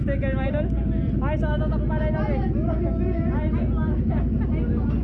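A motorcycle engine idling, a steady low rumble under people's chatter and greetings.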